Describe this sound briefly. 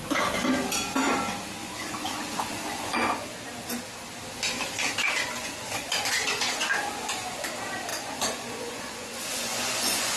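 Metal spoon clinking and scraping against a small steel bowl while water is mixed into ground masala, with sharp irregular clinks.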